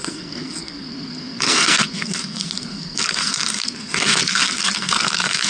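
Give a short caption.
Wrapper of a freeze-dried ice cream sandwich crinkling and tearing as it is peeled open by hand.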